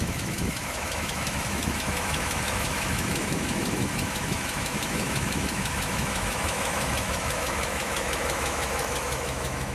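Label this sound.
car engine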